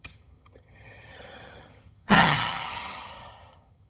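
A man sighs: a faint breath in, then a loud breathy exhale a little past halfway that fades away over about a second and a half. A small click sounds just after the start.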